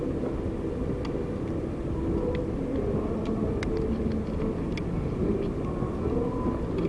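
Low, steady outdoor street rumble, with a group singing Russian folk songs faintly audible from inside the building, muffled through its walls and windows.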